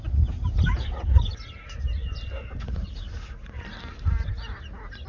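Free-ranging chickens clucking and calling: many short, quick notes, with a longer drawn-out call about one and a half seconds in.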